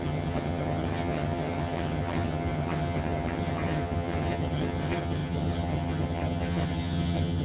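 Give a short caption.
Passenger train running on the rails, heard from an open coach doorway: a steady rumble with clickety-clack and a faint steady whine.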